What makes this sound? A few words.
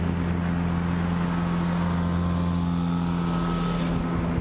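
aircraft engine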